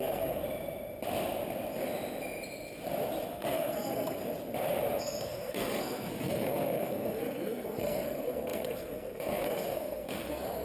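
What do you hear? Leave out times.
Padel rally.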